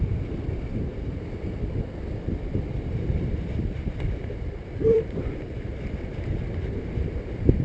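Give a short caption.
Wind buffeting the camera microphone over a low, steady rumble of fast travel down a dirt trail.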